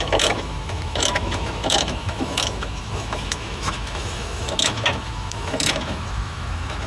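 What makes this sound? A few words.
ratchet wrench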